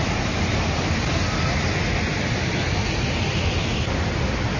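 Steady rushing of water pouring down a stone wall waterfall; the hiss shifts slightly about four seconds in.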